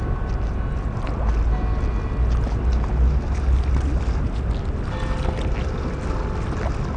molo Audace, Trieste, Italy - sea gull
morning sea hearers / seerers
project ”silent spaces”